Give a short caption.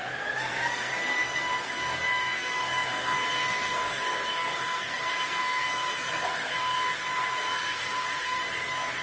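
Ryobi One+ 18V brushless stick vacuum running on carpet.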